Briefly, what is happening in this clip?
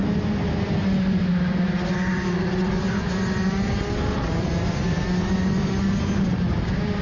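Rotax Max DD2 racing kart's 125cc two-stroke engine heard onboard at race speed, its pitch climbing and dropping over and over as the kart brakes for corners and accelerates out of them.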